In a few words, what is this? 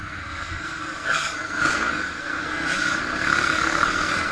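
dirt bike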